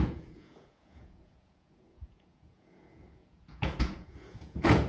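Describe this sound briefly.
Fridge-freezer door being handled and pulled open.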